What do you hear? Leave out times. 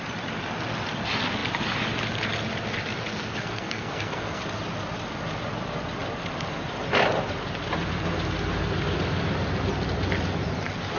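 Vintage Ford cars and a Ford truck driving past one after another on a wet road, tyres hissing on the wet surface under the engines.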